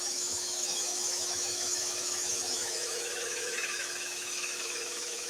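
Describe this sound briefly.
Axminster scroll saw running steadily, its reciprocating blade cutting a rounded corner off an oak board.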